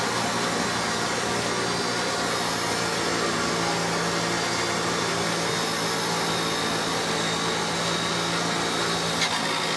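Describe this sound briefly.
Central Machinery bench grinder running steadily, its motor humming, while a flat strip of rusty steel is held against the spinning wheel, giving a continuous hissing grind.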